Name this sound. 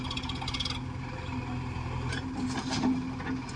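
backhoe loader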